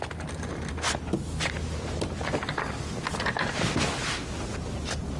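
Footsteps, then a leather office chair pulled out from a conference table and a man sitting down in it: a run of knocks, scrapes and clothing rustle, loudest about three and a half seconds in, over a steady low room hum.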